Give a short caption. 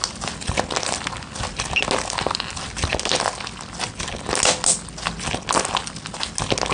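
White, fluffy slime with small clay bits being pressed, stretched and squeezed by hand, giving a dense run of small crackles and sticky pops. The sounds come in clusters, loudest while it is pulled and squished.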